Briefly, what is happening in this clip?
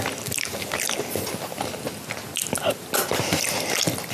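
A person chewing a mouthful of rice and egg curry eaten by hand, close to the microphone, with frequent sharp mouth clicks at irregular intervals.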